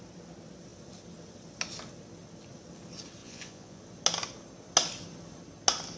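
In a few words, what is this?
glass dish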